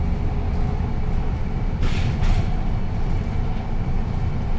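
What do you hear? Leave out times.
Inside a moving Mercedes-Benz O405NH bus: steady engine and road rumble with a faint steady whine.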